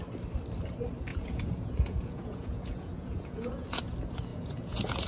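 Chewing and crunching of crispy bánh xèo, the thin fried rice-flour crepe. A few sharp crackles come as the crisp crepe is taken and broken by hand, the clearest about three and a half seconds in and a short cluster near the end.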